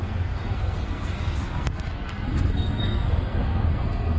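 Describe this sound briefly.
Busy street ambience.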